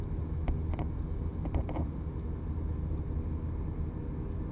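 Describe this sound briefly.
Jet airliner cabin noise during the climb after takeoff: a steady low engine drone under the rush of airflow, heard at a window seat over the wing.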